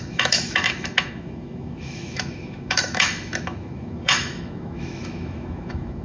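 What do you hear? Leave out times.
Small open-ended wrench tightening the hose flare nut on a Dura-Ace hydraulic disc brake caliper: irregular sharp metallic clicks as the wrench is set on the nut, turned and repositioned, some in quick clusters, over a faint steady hum.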